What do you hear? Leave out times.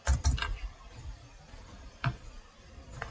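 Computer keyboard keystrokes: a sparse, irregular run of key clicks.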